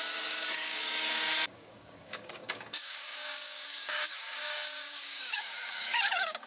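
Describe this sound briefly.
Table saw blade running and ripping wooden boards in several short, abruptly edited cuts.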